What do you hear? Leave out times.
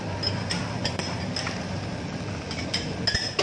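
Food frying on a steel teppanyaki griddle: a steady sizzle under the scraping and clattering of two metal spatulas on the hot plate.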